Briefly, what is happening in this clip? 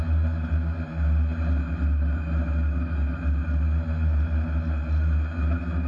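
A spider hexacopter's six electric motors and propellers humming steadily while it hovers, heard from the GoPro mounted on the drone itself, over a loud, fluttering low rumble.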